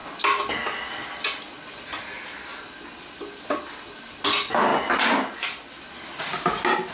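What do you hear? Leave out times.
Screwdriver clicking and clinking against a porcelain toilet bowl.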